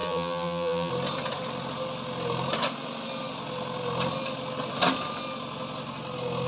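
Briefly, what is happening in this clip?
JCB 3DX backhoe loader's diesel engine running steadily as the backhoe arm digs through brush, with a steady whine over the engine note. A few sharp knocks stand out.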